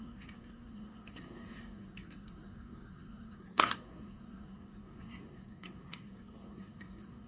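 Small clicks and taps of a plastic clone BMG extruder and a hex key being handled during assembly, with one sharper clack about four seconds in, over a steady low hum.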